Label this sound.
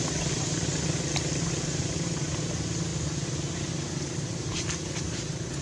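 vehicle engine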